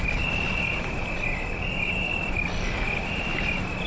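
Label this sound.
cricket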